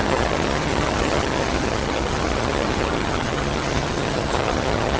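Sea surf washing and breaking against the granite rocks of a jetty: a steady rushing noise, with wind rumbling on the microphone.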